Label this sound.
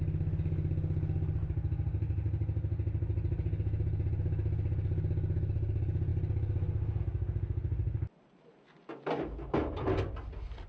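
truck engine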